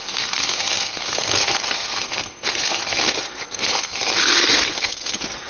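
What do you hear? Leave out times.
Several layers of aluminium foil crinkling and crumpling as hands unfold them, in irregular spells of rustling broken by short pauses.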